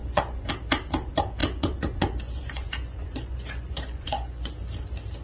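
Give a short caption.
A utensil clicking against a plastic bowl while a dry brown-sugar spice rub is stirred.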